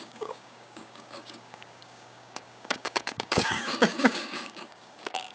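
A person's lip and breath noises as chapstick is rubbed on the lips: faint smacks and clicks, then about three seconds in a quick run of sharp clicks leading into a louder breathy burst lasting under a second.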